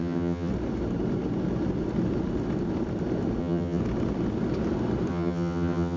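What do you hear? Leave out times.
Steady interior noise of a car driving on a snowy road: engine and road rumble heard from inside the cabin.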